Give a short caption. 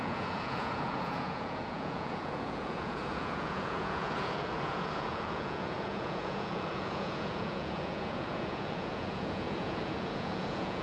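Boeing 737 jet engines running while the airliner taxis.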